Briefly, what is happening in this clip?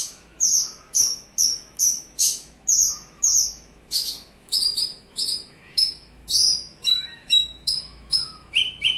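Javan bush lark (branjangan) singing a long run of sharp, high repeated notes.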